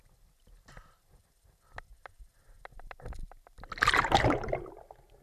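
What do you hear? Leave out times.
Underwater sound picked up by a diver's camera in murky water.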